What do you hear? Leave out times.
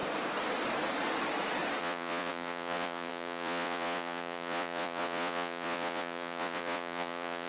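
The Kirowa Woda, a Tatra mountain stream, rushing steadily behind a thicket: an even, unbroken water noise with no change in level.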